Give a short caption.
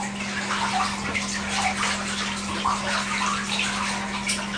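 Young domestic ducks splashing and bathing in a small plastic paddling pool: continuous irregular splashing and dripping water, over a steady low hum.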